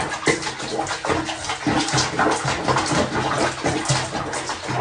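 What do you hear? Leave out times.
Water sloshing and splashing in a basin of soapy bathwater as a cat moves in it, an irregular run of small splashes.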